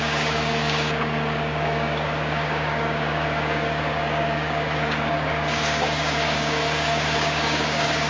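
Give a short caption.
A construction-site machine running with a steady mechanical hum, made up of several held tones. It is the unattended machine that switches itself on by itself at night, the noise the residents complain of.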